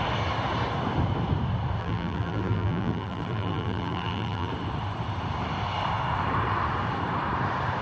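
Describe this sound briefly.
Bombardier CRJ900 regional jet's two rear-mounted General Electric CF34 turbofans running as it taxis, with a low rumble.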